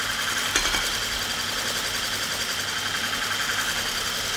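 Hand-held electric mixer with a whisk attachment running steadily at low speed, beating egg whites in a glass bowl as they begin to foam up.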